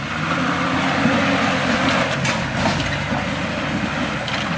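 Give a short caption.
Toyota 4x4 engine working at low revs as it crawls over rocks, its pitch rising and falling with the throttle.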